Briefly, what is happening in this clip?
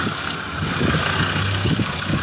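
Land Rover Defender engine running steadily at low revs as the 4x4 crawls over rutted dirt.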